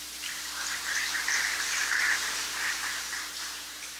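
Audience applause that builds about a second in and dies away near the end.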